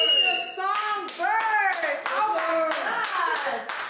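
Hands clapping in an even beat, about three to four claps a second, starting about a second in, with voices calling out over it.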